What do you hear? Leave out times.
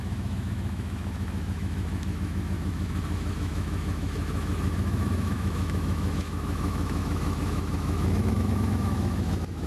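The 1993 Chevrolet K1500 Silverado's 305 cubic-inch V8 running as the pickup drives toward the listener, getting steadily louder as it approaches.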